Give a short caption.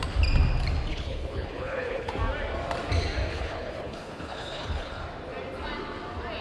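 Echoing gymnasium sound during badminton play: scattered sharp racket hits on shuttlecocks, short high shoe squeaks on the hardwood floor, and a steady murmur of voices.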